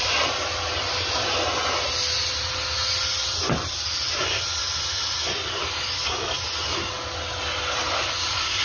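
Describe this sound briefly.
Filter Queen Majestic canister vacuum running steadily, its round dusting brush sucking fine tile-and-mortar dust off a wooden furniture top.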